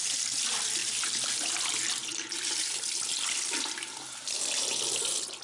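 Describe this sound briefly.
Water running from a tap into a sink, the splashing shifting and dipping briefly a few times.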